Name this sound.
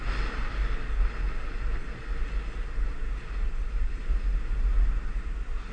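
wind noise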